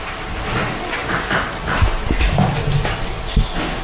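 Sheets of paper handled and shifted on a hard floor: short rustles, then a few dull knocks, the loudest near the end.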